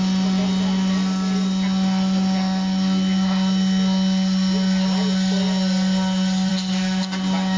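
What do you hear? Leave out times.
Makita DBO380 18V brushless cordless finishing sander running steadily with its pad sanding an aluminium car wheel: an even buzz held at one pitch, with no change in speed.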